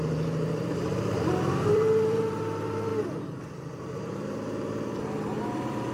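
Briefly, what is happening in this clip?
New Holland tractor's diesel engine running, hitched to a baler.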